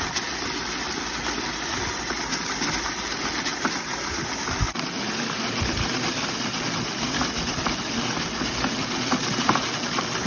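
Walk-behind broadcast spreader pushed across a lawn: its wheels and spinner gearing give a steady rattling whir, with a few sharp clicks.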